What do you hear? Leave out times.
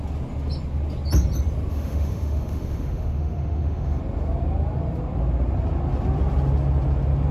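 A Scania L94UA articulated bus heard from inside the cabin while under way: the engine and drivetrain run with a steady low drone.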